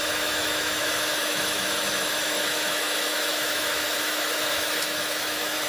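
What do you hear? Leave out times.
Silca 007-A portable key duplicating machine running steadily, its motor humming as the cutter mills a key blank traced from the original key.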